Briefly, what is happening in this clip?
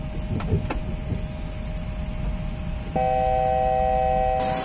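Sounds of a Boeing 737-800 on the ground: a steady low rumble with a few light clicks.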